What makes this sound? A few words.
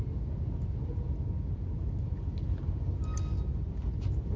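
breath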